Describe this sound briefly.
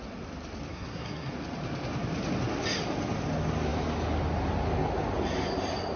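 Rail vehicles rolling past on steel rails.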